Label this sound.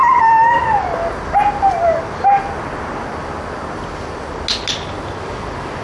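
dog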